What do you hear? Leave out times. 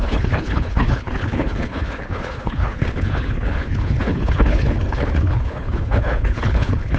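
Mountain bike rolling fast over dirt and gravel: tyres rumbling on the ground with a continuous clatter and rattle of the bike over bumps, and wind buffeting the microphone.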